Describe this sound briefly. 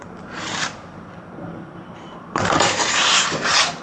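Pages of a picture book being handled and turned.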